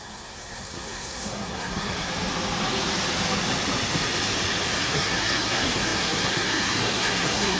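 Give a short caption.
Freight train passing close by.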